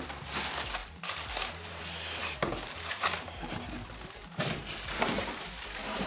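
Clear plastic bag crinkling and rustling as a bagged subwoofer is handled and drawn out of its cardboard box, with irregular sharp crackles throughout.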